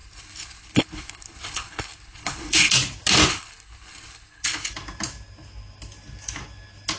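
A Nokia N93 phone being handled and set down on a sheet of bubble wrap: rustling plastic and clicks, loudest about three seconds in, then a few scattered single clicks.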